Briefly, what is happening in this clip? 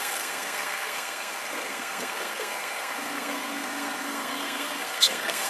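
CNC lathe turning a metal air-motor end plate: the spindle and drives run with a steady whine while the tool cuts, with scattered sharp clicks of chips.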